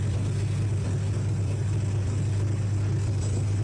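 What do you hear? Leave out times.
Heavy diesel truck engine running steadily at close range, loud, with a deep, even hum.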